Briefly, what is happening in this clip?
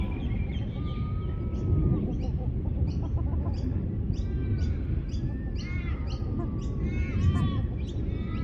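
Birds calling among a grazing flock of Australian wood ducks: many short calls that rise and fall in arches, lots of quick high chirps, over a steady low rumble.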